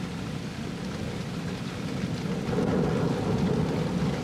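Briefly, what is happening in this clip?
Thunderstorm.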